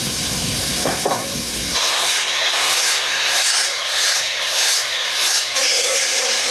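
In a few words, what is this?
angle grinder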